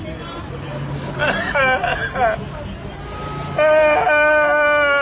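A man crying and wailing aloud: short sobbing cries in the first half, then one long held wail from about three and a half seconds in that sags in pitch and breaks off just before the end.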